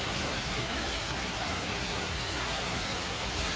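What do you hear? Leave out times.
Waterfall: a loud, steady rush of falling water close to the microphone.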